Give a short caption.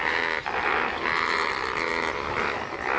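A flock of flamingos honking together in a dense, unbroken chorus during their group courtship display, the birds marching together with necks stretched up.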